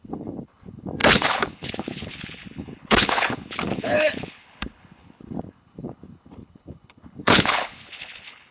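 A scoped JP15 AR-15-pattern rifle firing three slow, spaced shots at a small long-range steel target. The first comes about a second in, the next about two seconds later, and the last after a gap of about four seconds. Each report has a trailing echo.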